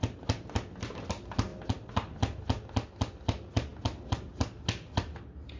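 A deck of tarot cards being shuffled by hand: a steady run of light card snaps, about four a second, stopping shortly before the end.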